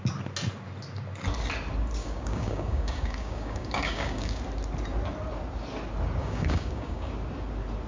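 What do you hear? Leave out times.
Close-up eating sounds: a fork clinking and scraping on a steel plate of Maggi noodles, among chewing and mouth sounds, with a few sharper clicks standing out.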